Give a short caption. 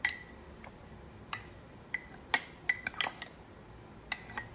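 Metal spoon clinking against white ceramic cups while stirring natto starter into cooked soybeans.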